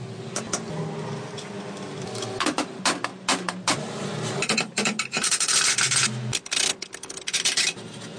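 Metal parts of an old Marunaka wood planer being handled during dismantling: scattered clicks and knocks, then two bursts of scraping about five and a half and seven and a half seconds in.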